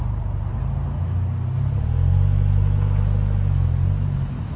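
1987 Chrysler Conquest's turbocharged four-cylinder engine running low as the car pulls away slowly. The note rises and gets louder about two seconds in, then drops back near the end as the car comes to a stop.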